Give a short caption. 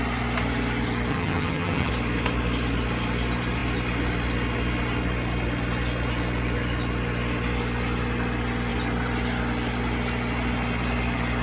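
Aquarium equipment running steadily: a low electrical hum with a constant wash of bubbling water noise, typical of an air-driven sponge filter.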